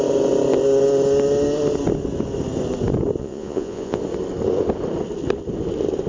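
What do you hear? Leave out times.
Rotax Max 125cc two-stroke kart engine running at steady revs.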